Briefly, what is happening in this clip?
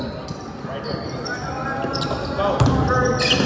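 A basketball being dribbled on a hardwood gym floor, with sneakers squeaking and players and spectators calling out, all echoing in a large gym.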